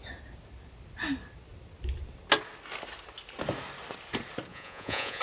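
A sharp click, then light metallic clinks, knocks and rattling as a round wire-caged portable heater is lifted and carried by its wire bail handle.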